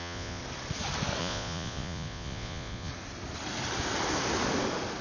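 Small sea waves washing onto a pebble beach and breaking against rocks, swelling louder for a moment about four seconds in, with wind rumbling on the microphone. A single sharp click near the end.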